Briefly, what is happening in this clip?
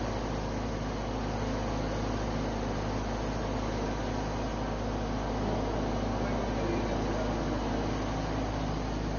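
Steady drone of a paint spray booth's ventilation with the hiss of a compressed-air spray gun applying clear coat to polished alloy wheels. The low hum and hiss run on evenly, with no breaks.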